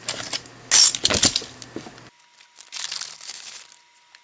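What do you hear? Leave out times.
Kennedy half dollar coins clinking against each other as they are sorted and stacked by hand.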